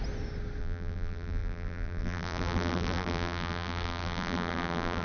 S W Coast Path, Swanage, UK - Swanage Beach
Morning meditation on Swanage beach. Recorded on a matched pair of Sennheiser 8020s, Jecklin Disk and SD788T.